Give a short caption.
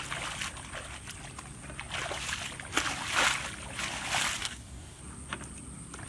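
Bare feet wading through shallow muddy water, sloshing and splashing in uneven bursts of steps.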